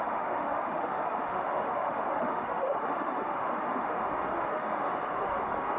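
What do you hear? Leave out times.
Shallow waterfall water rushing steadily down a limestone cascade and splashing around a person lying in the flow, close to the microphone.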